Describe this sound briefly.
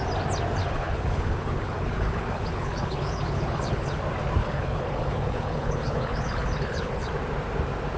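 Distant English Electric Class 37 diesel locomotive approaching with its V12 engine working, a steady low rumble.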